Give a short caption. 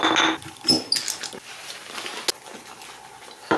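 Metal bar clamps being loosened and handled on a wooden workbench: scattered clicks and knocks of metal and wood.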